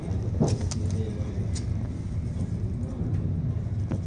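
A steady low rumble, with a few short light clicks in the first two seconds.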